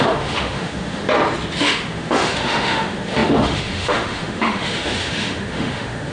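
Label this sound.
knocks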